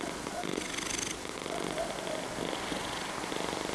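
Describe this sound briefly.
Domestic cat purring steadily.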